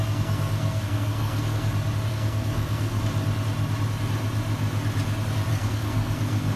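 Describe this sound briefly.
150 hp donkey engine on a trailed forage harvester running steadily under load while the forager chops grass and blows it up the spout, a loud, unchanging low drone.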